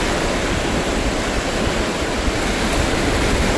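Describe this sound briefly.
Lake Huron waves breaking and washing in over a rocky shoreline, a steady rushing wash that swells and eases, with some wind on the microphone.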